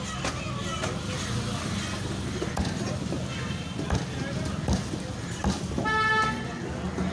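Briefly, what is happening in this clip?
Heavy steel cleaver chopping chicken on a wooden log chopping block: several sharp, separate chops at uneven intervals.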